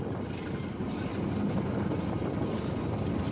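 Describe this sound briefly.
Local passenger train running along the line, heard from inside the coach: a steady rumble of wheels on rail with light rattles and clicks.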